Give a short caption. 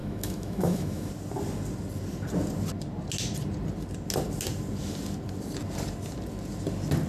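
Hands working on an opened Acer TravelMate P214-53 laptop while the display is separated from the base: scattered sharp clicks and light knocks of its plastic and metal parts, about a dozen.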